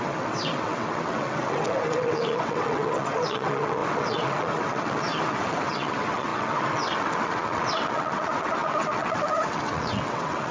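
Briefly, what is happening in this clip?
Domestic hens clucking softly while they forage in straw, with many short high chirps throughout.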